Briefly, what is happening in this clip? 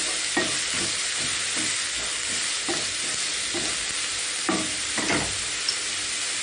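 Chopped beetroot and onion sizzling in oil in a nonstick pan.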